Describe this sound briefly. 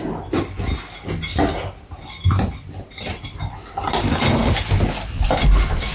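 Labrador puppy eating from a bowl: irregular clinks and clatters of food and bowl as it gulps and chews.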